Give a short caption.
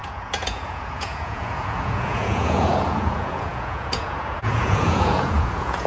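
Wrench working a threaded fitting onto an air compressor's outlet manifold: rustling handling noise from the worker's coverall.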